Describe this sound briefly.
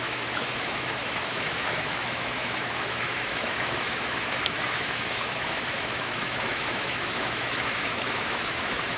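Steady rushing hiss of running water.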